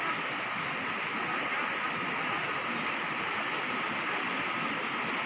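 Steady rush of a waterfall and of whitewater churning over rocks in the stream below it.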